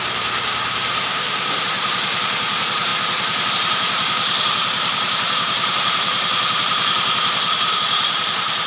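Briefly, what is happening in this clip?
Large vertical band saw running steadily with a constant high whine while a short hardwood log is fed through the blade and sawn into slabs.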